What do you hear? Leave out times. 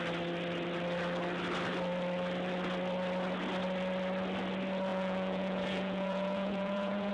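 GE90 turbofan on a Boeing 777 starting up.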